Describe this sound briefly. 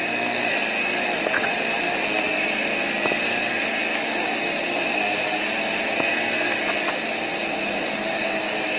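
A steady motor hum with several level tones, broken by a few short sharp clicks.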